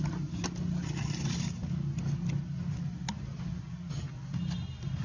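A steady low mechanical hum, with a few sharp clicks and a brief faint high-pitched chirp about four and a half seconds in.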